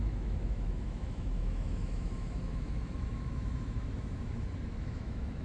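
Steady low rumble of city traffic, with no distinct single vehicle standing out.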